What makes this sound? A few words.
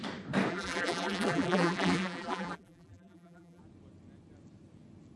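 applause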